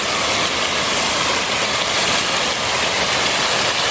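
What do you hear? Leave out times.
Water raining down from perforated overhead fountain cylinders and splashing into a shallow pool: a steady, loud rushing hiss.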